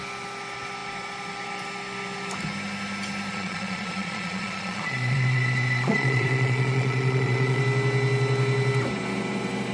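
Polaroid PlaySmart 3D printer's stepper motors humming in steady tones that shift pitch every few seconds as the print head moves. Between about five and a half and eight and a half seconds in comes a rapid, even pulsing, around ten a second, with the extruder clicking as it skips: the bed has lost its level and sits too close to the nozzle.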